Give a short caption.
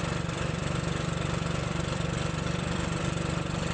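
Engine of a wooden river boat running steadily while the boat travels, an even drone that holds the same pitch and level throughout.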